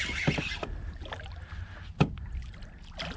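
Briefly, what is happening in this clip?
Handling noise from a plastic fishing kayak and rod over a low rumble of water and wind: scattered light knocks.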